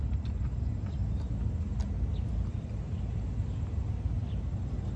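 A steady low rumble of outdoor background noise, with a few faint short clicks scattered through it.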